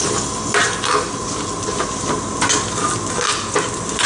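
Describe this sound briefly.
Metal spoon stirring and scraping a tadka of cumin seeds, garlic and green chilies in a stainless steel skillet, with irregular clinks of spoon on pan over oil sizzling on low heat.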